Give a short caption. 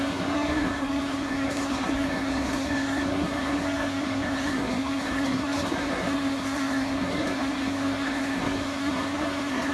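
Sandvik Ranger crawler drill rig's diesel engine running steadily at an even pitch.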